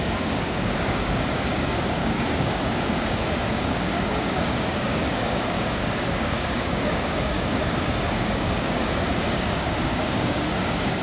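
Düden Waterfall's water falling and rushing, a steady unbroken noise.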